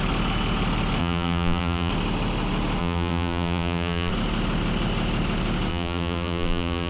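Bus engine idling steadily.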